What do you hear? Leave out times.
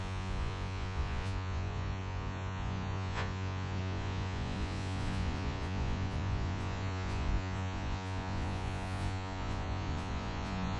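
Steady low rumble of truck and car engines idling in stopped highway traffic.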